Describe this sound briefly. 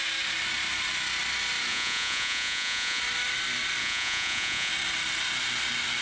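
Corded Bauer 1/2-inch hammer drill with a 3/8-inch carbide masonry bit hammer-drilling into a concrete floor slab, running loud and steady.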